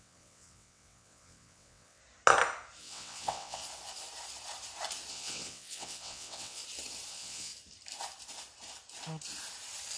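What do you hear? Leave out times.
A utensil stirring and scraping biscuit crumbs and melted butter together in a chopper bowl, with small clicks against the bowl's sides: mixing a cheesecake base.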